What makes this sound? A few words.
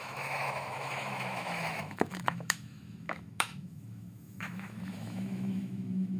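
pouring water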